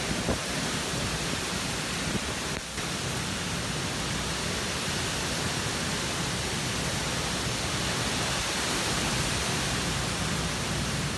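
Hurricane winds rushing through trees, a steady noisy rush with a low rumble. There is one sharp click about two and a half seconds in.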